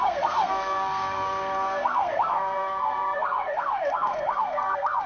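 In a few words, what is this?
siren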